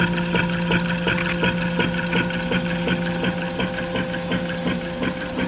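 Homemade nail-electromagnet electric motor running, its spinning rotor making a faint, even ticking of about four ticks a second as its contacts switch on and off, with a faint low hum that fades in the first half.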